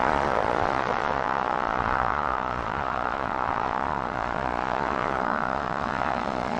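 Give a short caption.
Steady traffic noise from lorries and cars passing on a dual carriageway.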